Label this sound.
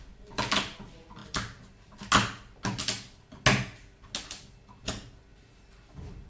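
knocking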